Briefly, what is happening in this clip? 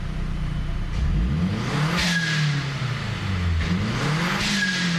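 A gen-1 Mazdaspeed3's 2.3-litre turbocharged four-cylinder idling.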